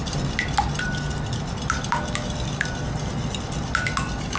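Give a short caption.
Wire balloon whisk beating eggs into a sugar-and-oil batter in a glass bowl, its wires making quick, irregular clicks and scrapes against the glass.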